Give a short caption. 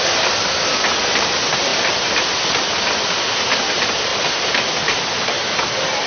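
Narrow-gauge passenger carriages rolling past, their wheels clicking over the rail joints.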